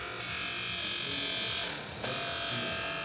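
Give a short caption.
Steady whir of an electric workshop motor running, a hiss with a thin steady whine.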